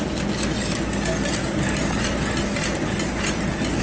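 Wire whisk ticking faintly against the side of a glass mixing bowl as it stirs a thin egg-and-cream mixture, a few light, regular ticks a second.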